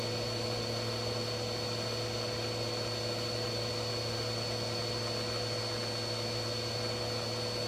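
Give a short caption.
Vacuum cleaner motor running steadily with a high whine.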